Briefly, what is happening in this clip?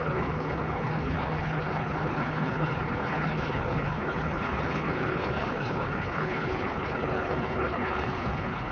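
Steady jet turbine noise from an airliner on the apron.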